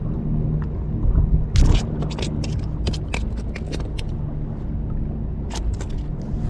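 Handling noise from a just-caught striped bass: about one and a half seconds in, a run of sharp clicks and scrapes lasting a couple of seconds, and a few more about five and a half seconds in, over a steady low hum.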